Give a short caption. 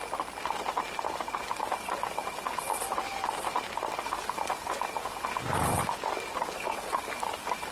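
Horse hooves clip-clopping steadily in a continuous stream of closely spaced hoofbeats.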